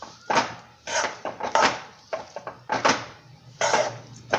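Spatula scraping around a wok while stirring ground peanuts into melted sugar and butter for chikki, in repeated strokes about one to two a second.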